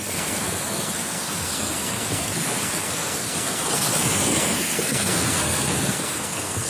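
Choppy, wind-driven waves breaking along a shore, with wind rushing over the microphone: a loud, steady rush of noise.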